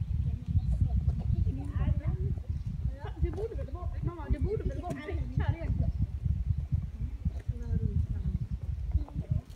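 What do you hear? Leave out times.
Low wind noise on the microphone, with indistinct voices of adults and children talking.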